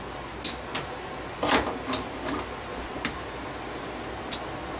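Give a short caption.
Casino-style chips clicking against one another and on the felt of a craps layout as a stack is split and the chips are set down on the place-bet numbers: a series of short, sharp, irregular clicks.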